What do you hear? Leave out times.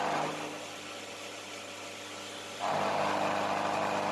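Washing machine single-phase capacitor-run AC motor running steadily with a hum.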